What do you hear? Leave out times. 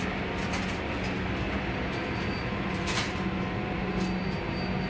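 Steady machinery noise of a commercial kitchen: an even rushing of fans with a low hum underneath, and a few light knocks.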